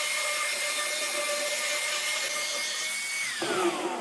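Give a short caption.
Angle grinder with a sanding disc sanding a wooden board: a steady high motor whine with the rasp of abrasive on wood.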